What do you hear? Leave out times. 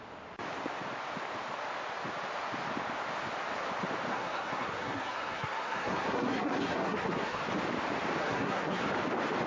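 Wind buffeting the microphone.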